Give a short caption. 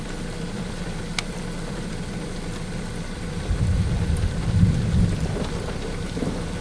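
Thunder rumbling over steady rain.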